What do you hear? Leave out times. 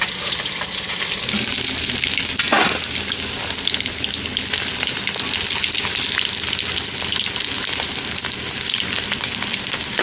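Rohu fish pieces frying in hot oil in a steel kadhai, a loud, dense sizzle.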